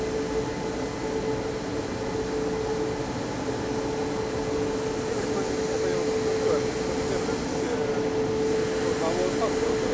Strozynskiego, Orlen gas station - car wash and air compresor
sound of automatic car wash in full operation. man talking on a phone nearby. air compressor pumping air into a tire. (roland r-07 internal mics)
Poznań, Poland, 12 September, 11:04